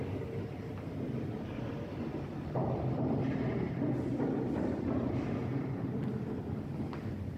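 Steady low mechanical rumble of passing vehicle traffic, growing rougher and louder about two and a half seconds in.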